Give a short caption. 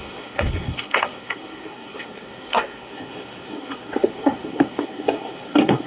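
Scattered clicks and knocks of an e-bike battery charger, its cable and plug being handled and plugged into a portable power station.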